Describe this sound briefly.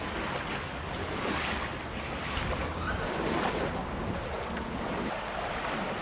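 Shallow, fast river water rushing and splashing close to the microphone as someone wades through it, with wind buffeting the microphone. The sound is steady, with a few brief louder surges of splashing.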